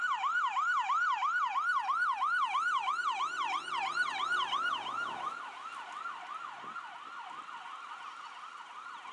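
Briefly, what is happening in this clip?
Fire truck siren wailing: it winds up quickly, coasts slowly down in pitch and winds up again.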